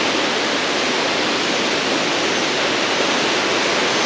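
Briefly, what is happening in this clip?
Small rocky forest creek running: a steady, even rush of water.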